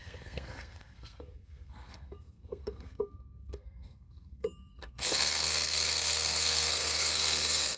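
Cordless power tool with a socket on an extension runs for about three seconds, spinning out an oil filter housing bolt, then cuts off suddenly; before it, a few light metallic clicks as the socket is fitted on the bolt.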